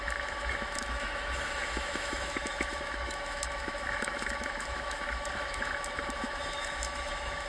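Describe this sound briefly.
Underwater ambience picked up through a camera housing: a steady whine from a distant boat motor carried through the water.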